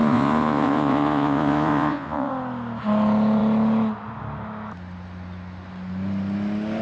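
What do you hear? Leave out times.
2016 Camaro's 3.6-litre V6 through Magnaflow race mufflers and an X-pipe, accelerating hard through the gears: the exhaust note climbs in pitch and drops back at each upshift, several times over.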